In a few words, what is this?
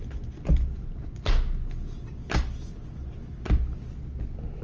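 trading cards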